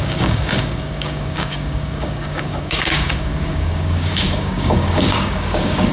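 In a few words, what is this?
clicks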